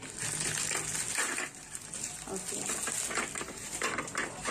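Crinkling and rustling of plastic packaging being pulled off a plastic spice-jar organizer set, in a dense irregular run of crackles with a short lull midway.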